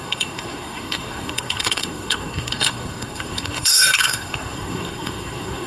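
Scattered small clicks and light metallic clinks from handling the Live Fire Sport's metal tin and its cotton fuel, with a louder, briefly ringing metallic clink about three and a half seconds in.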